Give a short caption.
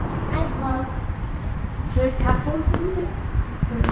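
Footsteps on concrete and stone, scattered clicks and scuffs.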